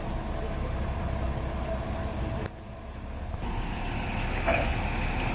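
Diesel forklift engines running steadily under load. The sound dips briefly about two and a half seconds in, then comes back with a steady high whine added.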